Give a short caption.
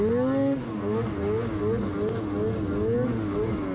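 Lynx Boondocker snowmobile's 850 E-TEC two-stroke engine under way on snow.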